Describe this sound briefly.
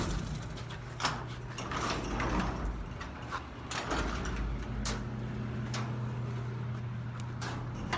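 Mack garbage truck's engine idling steadily.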